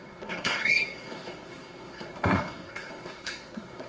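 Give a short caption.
Plastic cereal bowl set down on a kitchen counter with a sharp clack.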